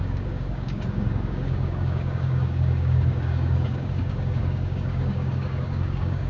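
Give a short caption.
Hydraulic excavator's diesel engine running, heard from inside the cab, its note swelling louder in stretches as the boom and bucket dig and swing a load of wet soil.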